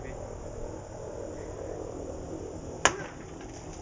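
A single sharp whack about three seconds in: a swung curved farm blade striking and cutting through a plastic gallon jug of water.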